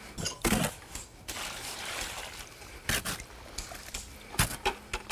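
Shovel mixing thick wet mortar in a steel wheelbarrow: the blade scrapes and knocks against the pan at irregular intervals, and the wet mix sloshes between strokes.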